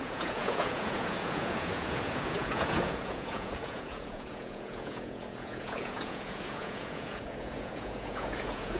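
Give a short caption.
Sea washing against the concrete breakwater blocks, mixed with wind on the microphone and a few small handling clicks.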